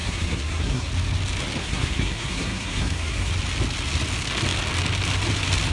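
Torrential rain falling on a moving car, heard from inside the cabin as a steady hiss over the low rumble of the car and tyres on the flooded road.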